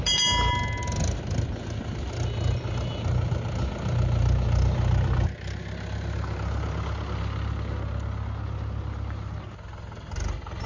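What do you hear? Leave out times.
Mahindra 575 DI tractor's four-cylinder diesel engine running as the tractor works a field with a rear cultivator.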